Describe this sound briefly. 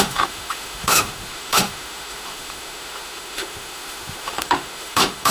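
Small wooden meat mallet pounding strips of raw chicken breast fillet on a cutting board.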